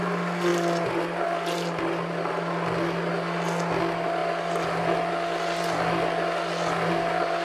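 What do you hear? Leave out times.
Hand-held immersion blender running steadily as it purées thick cooked split-pea porridge with fried carrot and onion in a glass bowl.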